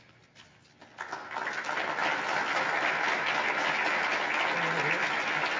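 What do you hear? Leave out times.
Audience applauding.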